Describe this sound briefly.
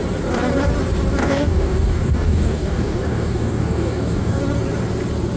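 Honey bees buzzing: the steady hum of a colony crowding a brood frame lifted from an open hive.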